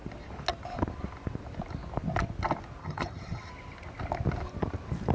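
Handling noise: irregular clicks, knocks and rubbing on the camera and handheld clip-on microphone over a low rumble, as the camera is moved from the scenery round to face the person.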